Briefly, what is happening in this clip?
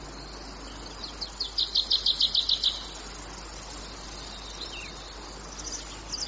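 Cicada chorus.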